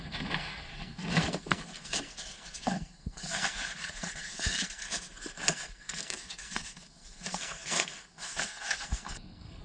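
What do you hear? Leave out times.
Irregular rustling and crackling of large leaves and dry leaf litter being handled and moved through.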